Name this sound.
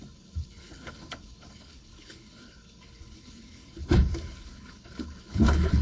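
water splashing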